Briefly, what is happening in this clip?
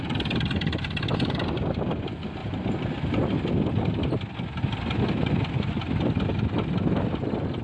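Belarus tractor's diesel engine running steadily under load while pulling a tine cultivator through the soil.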